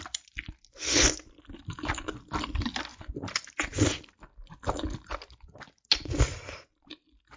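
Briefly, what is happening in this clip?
Close-up eating sounds: crisp crunching bites of cubed radish kimchi and wet chewing of black bean noodles, coming in irregular bursts of crunches.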